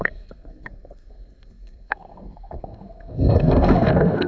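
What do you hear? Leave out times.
Scuba diver breathing underwater through a regulator.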